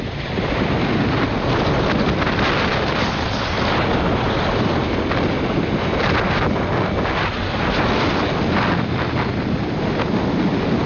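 Wind noise buffeting the microphone of a moving motorcycle, with the engine running steadily underneath.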